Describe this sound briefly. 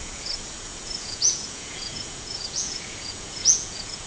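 Steady high-pitched insect drone.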